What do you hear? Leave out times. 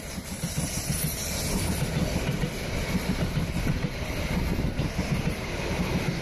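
CC203 diesel-electric locomotive and its train of eight passenger coaches passing close by at speed.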